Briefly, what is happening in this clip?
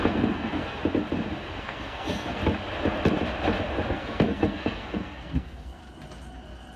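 Ride noise inside a moving train carriage: a steady rumble of wheels on the track with irregular clacks over rail joints.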